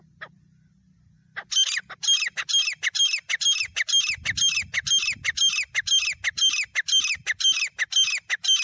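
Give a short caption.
Grey francolin calling.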